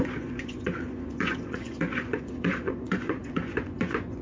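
A spatula scraping and knocking a wet rice-and-diced-tomato mixture out of a mixing bowl into a slow cooker's plastic liner: a dozen or so short, irregular scrapes and wet plops, over a faint steady hum.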